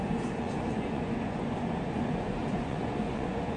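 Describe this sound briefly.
Electric commuter train running along the line, heard from inside the front cab: a steady rumble of wheels on rails with an even hum.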